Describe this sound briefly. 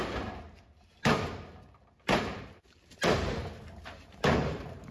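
Hammer pounding the rusted steel rear body and bumper of a 1973 Plymouth Scamp.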